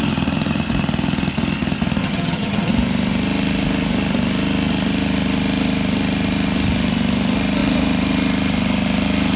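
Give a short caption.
Seagull Extra 300 RC model aeroplane's engine running steadily on the ground.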